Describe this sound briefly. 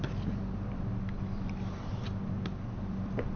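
Steel knife blade handled against a leather strop: a few light clicks and faint scrapes as the edge is set down and drawn across the leather, over a steady low hum.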